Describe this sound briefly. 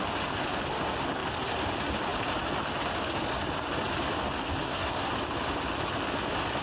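Waterfall pouring steadily into a rock pool, a constant loud rush of falling water.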